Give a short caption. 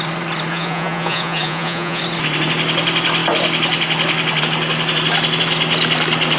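Amazon rainforest ambience: a dense chorus of insects and frogs with scattered bird calls.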